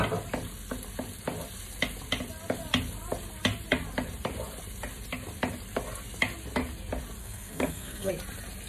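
Garlic sizzling in hot oil in a nonstick wok while a wooden utensil stirs it, tapping and scraping the pan in irregular clicks. The sizzle cuts off about a second before the end, leaving a low hum.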